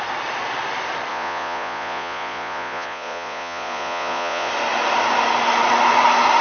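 Large coach bus driving past on a highway, its engine and tyre noise swelling to a peak about two-thirds of the way through.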